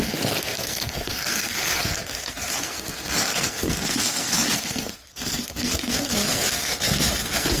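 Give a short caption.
Plastic and paper packaging crinkling as it is handled, in irregular rustling stretches with a few short pauses.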